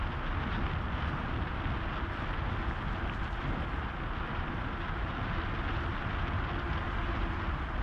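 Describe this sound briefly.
Steady rush of wind over the microphone with a low rumble of tyres rolling on asphalt, from a vehicle on the move downhill.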